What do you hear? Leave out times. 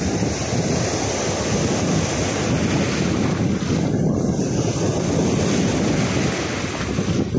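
Choppy sea waves breaking and washing onto the shore, with wind buffeting the microphone in a steady low rumble.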